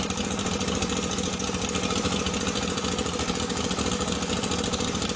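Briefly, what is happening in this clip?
An engine running steadily at constant speed, a continuous drone that does not change in pitch or loudness.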